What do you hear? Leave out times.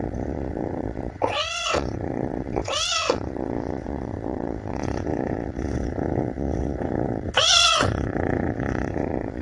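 Munchkin kitten purring steadily, close up, while being stroked, and breaking in with short meows.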